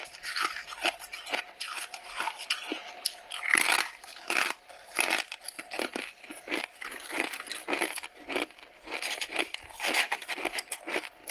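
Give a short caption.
Freezer frost crunching and crackling without a break.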